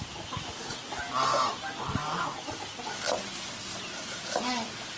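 Two sharp chops of a cleaver through a piece of root down onto a wooden chopping board, about three and four and a half seconds in, with chickens clucking in the background.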